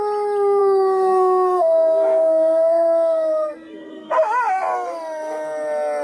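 Wolves howling. One long howl starts high, drops quickly and holds, stepping down in pitch about two seconds in and ending near four seconds. After a short break a second howl wavers, then glides slowly down, with a steady lower howl underneath throughout.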